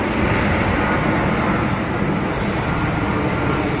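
Steady low rumble of outdoor background noise by a road, heaviest in the bass, with no distinct events.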